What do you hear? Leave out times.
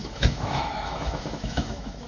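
Handling noises from unpacking a large cardboard box: a few separate knocks and thumps.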